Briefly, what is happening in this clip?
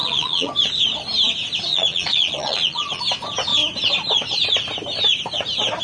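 A flock of chickens feeding: hens clucking and a dense, continuous chatter of chicks peeping.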